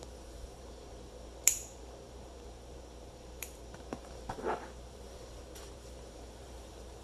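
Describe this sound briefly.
Dull cuticle clippers snipping the ends off rawhide strings.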